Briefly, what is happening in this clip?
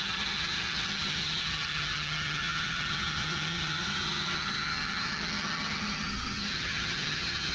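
Onboard sound of a 1998 Suzuki GSX-R 600 SRAD's inline-four engine under way.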